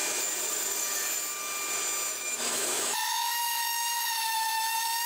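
Table saw cutting a glued-up wooden panel to square it, heard faintly; about three seconds in the sound changes abruptly to a steady high whine.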